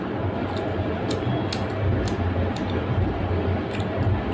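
Chewing sounds from a mouthful of fatty mutton curry and rice: scattered wet mouth clicks and smacks, about two or three a second, over a steady low hum.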